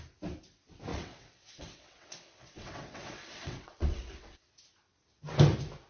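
Irregular thumps and knocks of a child's hands, feet and body landing on a rug, an upholstered sofa and a padded leather ottoman while vaulting and climbing, with the loudest impacts about three and a half seconds in and near the end.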